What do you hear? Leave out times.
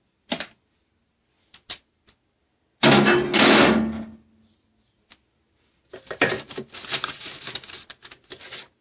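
Handling noise around a microwave oven: irregular clicks and clatter of a metal wire grill rack against the oven, with longer scraping stretches.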